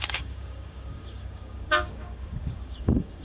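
A single brief toot of a diesel locomotive's air horn, one short pitched note, with a steady low rumble of wind on the microphone and a dull thump near the end.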